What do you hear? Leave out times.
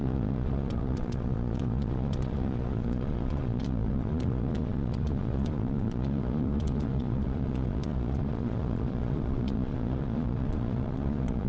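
Steady rumble and hum of a vehicle running.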